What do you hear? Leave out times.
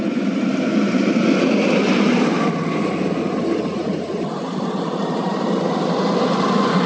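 Heavy diesel dump trucks hauling coal pass along a paved road: a steady engine drone with tyre and road noise.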